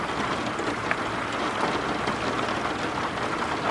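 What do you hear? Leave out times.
Steady rainfall: an even hiss of rain with scattered drop ticks.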